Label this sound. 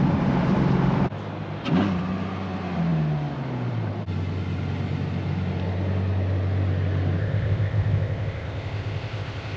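car engine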